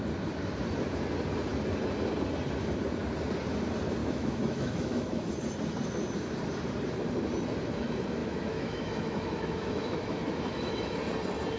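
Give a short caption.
Freight cars of a CSX freight train rolling past, a steady rumble of steel wheels on rail with clacking over the joints.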